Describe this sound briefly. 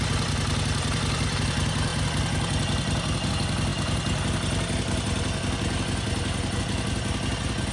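Harley-Davidson XL1200V Sportster Seventy-Two's air-cooled 1200 cc Evolution V-twin idling steadily, its exhaust thumping in an even rapid pulse.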